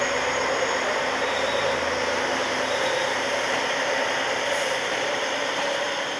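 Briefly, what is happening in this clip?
Diesel train running at a station, with a steady hum.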